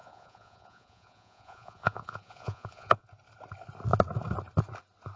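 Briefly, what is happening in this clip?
Shallow reef water sloshing and gurgling around a wader's legs.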